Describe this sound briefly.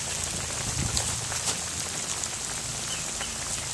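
Catfish pieces deep-frying in hot oil in a cast-iron Dutch oven: a steady sizzle with many small pops and crackles.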